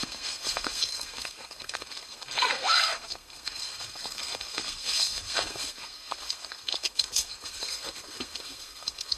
Packing a pillow in a backpack
Packing, Pillow, Backpack